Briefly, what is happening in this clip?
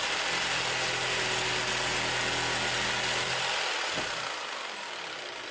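Corded jigsaw cutting through a laminate floorboard in two passes.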